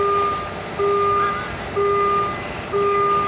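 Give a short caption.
Diesel railcar train running past over a level crossing while the crossing's warning alarm sounds.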